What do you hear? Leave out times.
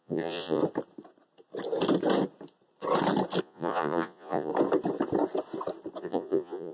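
A cardboard shipping box being opened by hand.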